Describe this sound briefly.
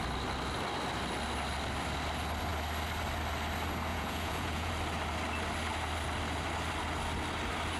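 Heavy diesel engines of a crawler bulldozer and dump trucks running steadily under load, a continuous low engine rumble.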